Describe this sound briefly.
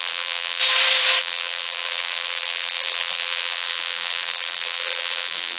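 Angle grinder fitted with a Lancelot 22-tooth saw-chain carving disc, running at speed and cutting into a log. Its steady whine wavers in pitch as the disc bites into the wood.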